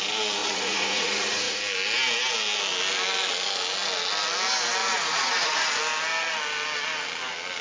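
A racing Thai longtail boat's engine running flat out as the boat speeds by, its pitch wavering up and down over a hiss of spray. It eases off slightly near the end.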